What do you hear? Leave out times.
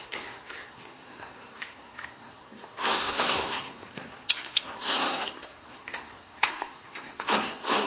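A person slurping noodles and pickled cabbage from hot pot broth and chewing, with chopsticks tapping a stainless steel bowl.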